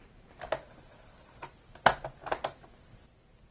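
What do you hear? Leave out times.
Piano-key transport buttons of a 1970 Sony TC-120 cassette recorder being pressed.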